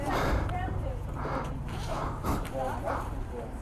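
Indistinct, muffled talking over a low steady hum that fades about two and a half seconds in.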